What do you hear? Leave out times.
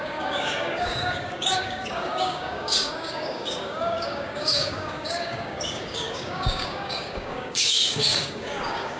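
Basketball game sounds on a hardwood court: a ball bouncing during live play, with voices in the gym.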